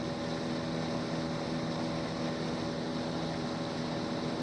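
Small fishing boat's motor running steadily as the boat moves across the lake, a constant hum of several tones over a broad hiss.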